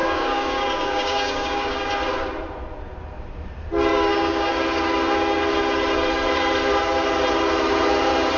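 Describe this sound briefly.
Air horn of a Norfolk Southern GE ES44DC diesel locomotive sounding three long blasts for a grade crossing as the train approaches.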